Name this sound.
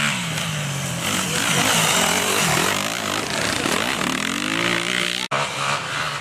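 motorcycle engine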